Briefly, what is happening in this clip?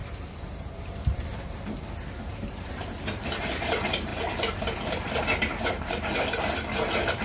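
Eggplant omelette frying in hot oil in a pan, sizzling and crackling.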